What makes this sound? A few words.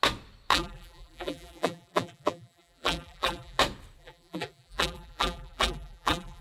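wood knocking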